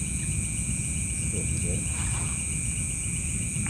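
Crickets and other night insects chirring steadily, one with a rapid pulsing trill, over a low steady rumble. Faint voices come in briefly about two seconds in.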